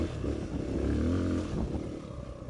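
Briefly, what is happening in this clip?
Dirt bike engine revving up and down as the rider opens and closes the throttle.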